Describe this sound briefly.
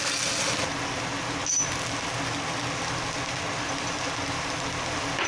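Tomato and shrimp sauce sizzling in oil in a stainless frying pan on a gas stove, with spaghetti tossed in it using a wooden spatula.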